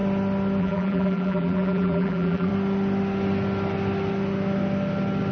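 A 30 kW rice husk grinder (hammer mill) driven by an electric motor, running steadily: an even hum of several steady tones over a constant rushing noise.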